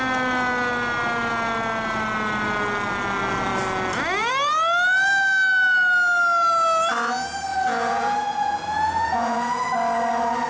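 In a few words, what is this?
fire truck siren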